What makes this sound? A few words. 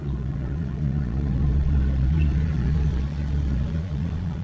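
vehicle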